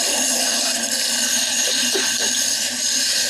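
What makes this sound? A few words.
running water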